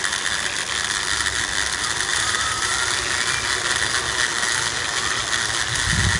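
Sky bicycle mechanism rolling along its steel cable, a steady fast ratcheting tick with a faint thin whine.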